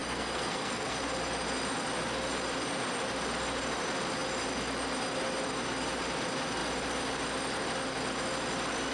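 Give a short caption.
Taiwan Railway DR1000 diesel railcar standing at the platform with its engines idling.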